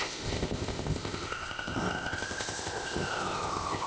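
A siren wailing over a rapid irregular crackle. The wail rises slowly from about a second in, then falls away in pitch near the end, just after a loud low rumble cuts off at the start.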